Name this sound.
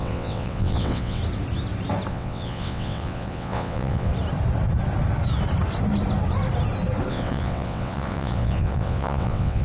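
bird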